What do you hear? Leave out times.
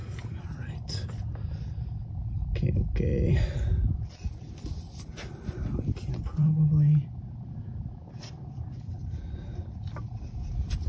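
Scattered metal knocks, clunks and scrapes as a heavy automatic transmission, resting on a trolley jack, is shifted and lined up against the engine.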